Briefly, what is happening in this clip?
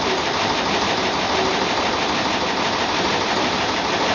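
Vintage vertical stationary engine driving a dynamo, running steadily at an even speed with a fast, regular beat.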